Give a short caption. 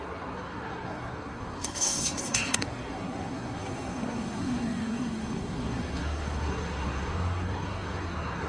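Light metallic clinks and rattles as hand tools and small metal parts in a plastic bag are handled.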